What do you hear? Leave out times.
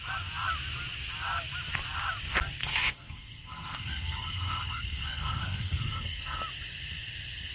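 A large flock of geese calling in flight: many short, overlapping honks throughout, over a steady high-pitched buzz.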